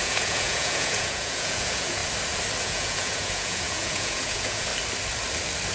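Chopped vegetables frying in oil in a cooking pot, with a steady sizzle.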